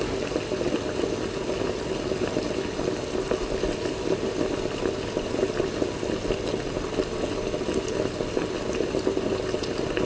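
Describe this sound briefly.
Chicken simmering in a pan of liquid, bubbling steadily.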